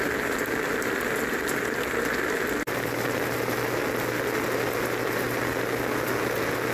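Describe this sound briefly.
Heavy rain pouring down steadily, splashing on plants, paving and the water of an open tank.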